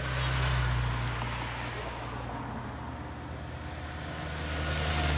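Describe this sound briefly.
Race escort vehicles, a car and motorcycles, drive past close by one after another.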